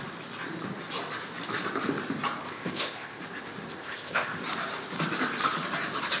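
A bull terrier and a pit bull puppy play-fighting: quick panting with irregular sharp clicks and scuffles throughout.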